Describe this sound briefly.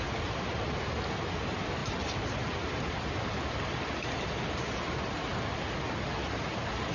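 Sukiyaki simmering in a cast-iron Dutch oven over a small gas stove.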